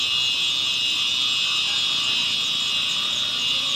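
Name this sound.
insects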